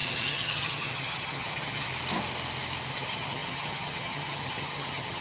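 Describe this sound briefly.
Diesel truck engine idling steadily with a low hum, under a steady hiss and a couple of short knocks.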